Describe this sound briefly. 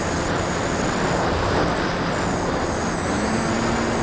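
Wind rushing past the onboard camera of a Phantom FX61 flying wing in flight, over the high whine of its electric motor and propeller, which wavers in pitch.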